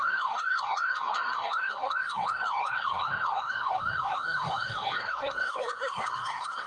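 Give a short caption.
Police sirens.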